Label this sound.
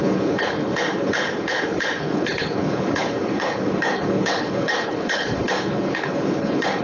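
hammer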